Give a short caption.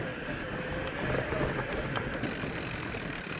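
Mountain bike rolling over a rough trail: steady tyre rumble with a few sharp rattling knocks from the bike.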